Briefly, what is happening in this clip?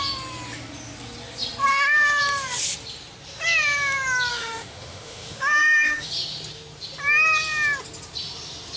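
Domestic cat meowing over and over.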